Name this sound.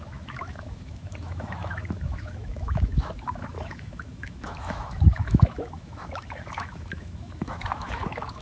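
kayak paddle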